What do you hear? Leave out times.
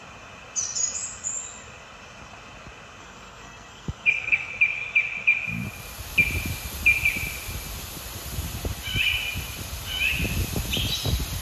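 Small birds calling and singing in short series of quickly repeated high notes, with one longer trill.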